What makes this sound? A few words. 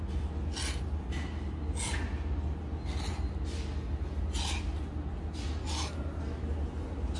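clothes hanger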